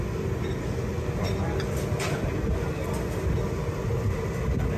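Steady background din: a low rumble with indistinct voices and a few short clicks or clinks.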